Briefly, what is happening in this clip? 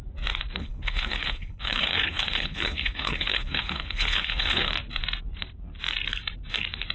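Car driving on a rough road, heard from the dashcam inside: a steady low rumble of tyres and engine, with irregular runs of crackling and scraping rattle over it.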